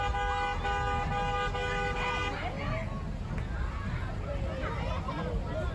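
A vehicle horn honking in a quick series of short blasts for nearly three seconds, then stopping, with crowd chatter around it.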